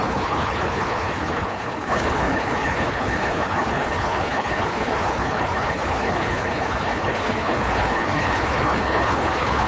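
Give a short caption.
Kiya 141 series diesel track-inspection railcar pulling out.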